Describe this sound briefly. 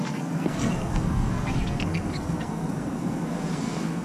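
A small hooked fish splashing at the water's surface as it is reeled in and lifted out, in short scattered splashes over a steady low hum.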